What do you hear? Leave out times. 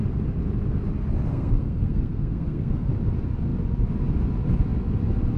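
Honda VFR800 V4 motorcycle engine accelerating.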